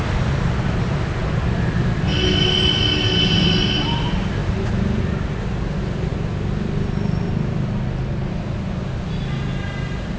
Soundscapes > Urban
Paco Park, Manila Philippines
A green refuge in the city where footsteps echo softly within circular walls. Paco Park, once a resting place turned into a serene park for reflection and rest. The blend of history and calm makes it a quiet escape from Manila’s rush. Specific sounds you can hear: student chatter, slight vehicle sounds, wind, birds, usual quiet park, and more.
Manila, Quiet-Ambience, Park, People, Field-Recording, Urban, Paco-Park, Vehicles